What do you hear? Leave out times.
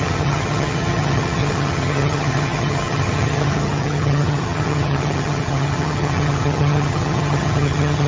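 Portable car baler's engine-driven hydraulic power unit running steadily.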